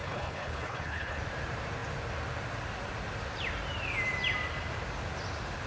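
Steady low outdoor background rumble. About three and a half seconds in come a few short, high animal calls that sweep down in pitch, one of them drawn out briefly.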